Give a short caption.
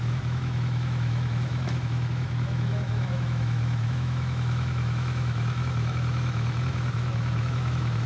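2019 Honda CB1000R's inline-four engine idling steadily through its stock exhaust.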